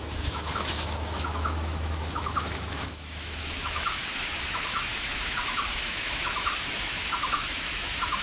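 An unidentified creature calling a short 'cút cút cút', two or three quick notes per call, repeated about once a second over a steady hiss.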